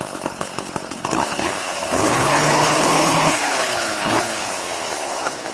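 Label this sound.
chainsaw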